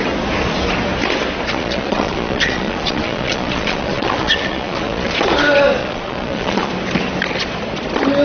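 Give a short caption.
A tennis rally.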